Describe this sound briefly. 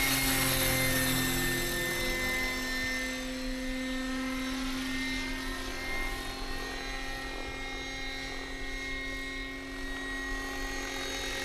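1:7 scale Bell 230 RC model helicopter with electric drive flying: a steady high whine from its electric motor and rotor drive over the rotor noise, swelling and fading as it moves about.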